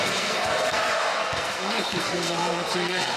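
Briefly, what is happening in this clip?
A basketball bouncing on a hard indoor court during a pickup streetball game: many sharp thuds at an uneven pace, over a steady hum of players' voices.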